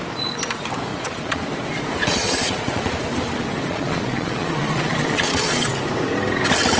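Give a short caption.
Rusi Gala 125 scooter's 125 cc engine running, mixed with intermittent knocks and rustles of handling.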